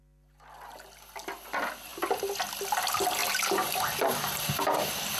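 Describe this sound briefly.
Water from a bathroom tap running and splashing into a sink while a small glass jar is rinsed under it, with repeated clinks and knocks as things are handled in the basin.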